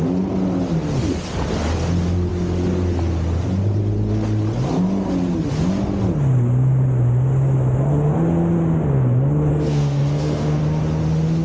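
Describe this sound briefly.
Jet ski engine running at speed, with water rushing and wind noise.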